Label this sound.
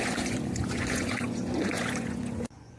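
boat engine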